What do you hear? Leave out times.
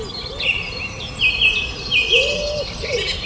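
Several birds singing and chirping at once.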